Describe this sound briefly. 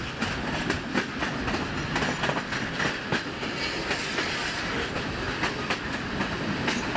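Wheels of a passenger train's coaches clattering over the rail joints at speed, a dense run of clicks over a steady rolling rumble, heard loud through an open carriage window.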